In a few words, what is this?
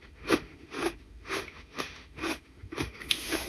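chewing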